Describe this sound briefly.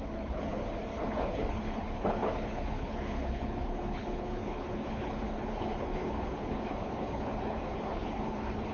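Inside a London Underground Piccadilly line 1973 Tube Stock carriage on the move: a steady rumble of wheels on rail under a constant hum. Faint tones slide up and down, and scattered clicks come from the wheels crossing rail joints.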